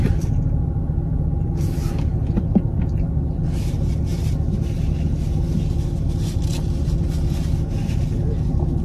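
Steady low rumble of a car idling, heard from inside the cabin, with a few faint paper-napkin rustles and one short light click about three seconds in.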